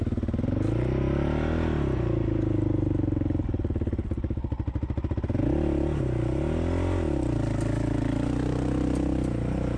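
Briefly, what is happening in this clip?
Off-road vehicle engine running at low trail speed.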